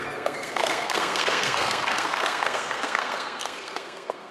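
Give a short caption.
Table tennis rally: a celluloid ball clicking off bats and the table again and again, with short high squeaks of shoes on the hall floor and voices in the hall.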